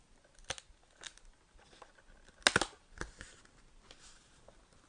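A paper information card being peeled off the back of a cardboard box set: scattered crackles and tearing of paper, with the sharpest snap about halfway through.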